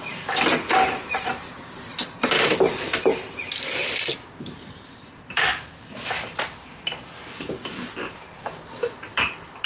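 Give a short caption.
Wooden rolling pin rolling out pastry dough on a wooden board, with irregular knocks and rubbing as the pin is worked and handled.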